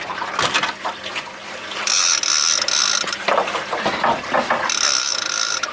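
Fishing reel cranked in two bursts of about a second each, its gears whining, while an angler reels in a hooked fish. A sharp click comes about half a second in.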